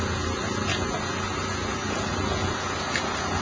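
Homemade gas-turbine jet engine running steadily: an even rushing hiss of air and exhaust over a low hum.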